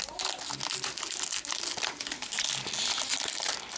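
Foil wrapper of a Pokémon trading card booster pack crinkling and tearing as it is pulled open by hand: a dense, irregular run of crackles.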